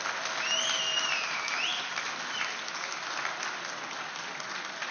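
Audience clapping as a tamburica band's piece ends, with a sliding whistle about a second in; the applause eases off toward the end.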